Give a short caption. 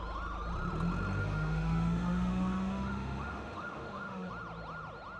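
Fire truck siren.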